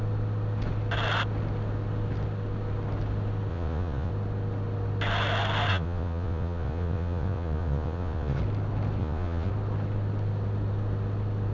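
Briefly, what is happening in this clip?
Steady in-cabin drone of a car cruising at a constant speed.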